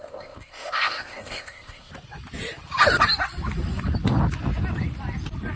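A woman's loud shrieks and shouts, strongest about two and a half seconds in. From then on a heavy low rumble of wind buffets the moving phone's microphone.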